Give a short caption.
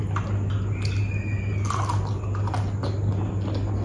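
Close-miked chewing of syrupy jalebi dipped in rabri: biting and wet mouth sounds, with many small irregular clicks, over a steady low hum.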